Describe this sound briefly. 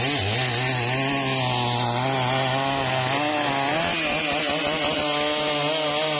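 Large two-stroke chainsaws run at high throttle, cutting through a thick trembesi (rain tree) trunk. The engine pitch sags and recovers several times as the chain loads up in the wood.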